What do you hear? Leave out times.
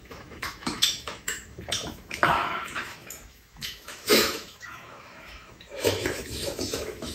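Slurping and chewing of tuna rice cake soup (tteokguk), eaten from spoons: a series of short wet slurps.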